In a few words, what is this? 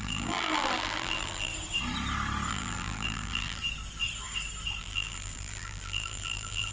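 elephant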